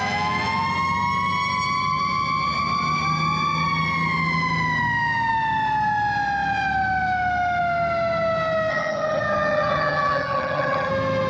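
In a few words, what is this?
siren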